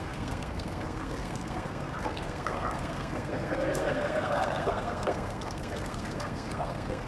The Holy Brook behind the Library in Reading on cloudy Tuesday afternoon. Sony M10 Rode Videomic ProX
Reading, UK